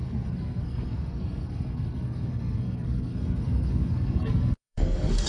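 Steady low engine drone of an aircraft, heard from inside its cabin. Near the end it cuts off in a brief dropout and gives way to loud rushing storm wind.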